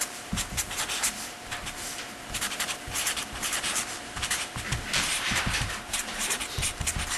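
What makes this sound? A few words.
marker writing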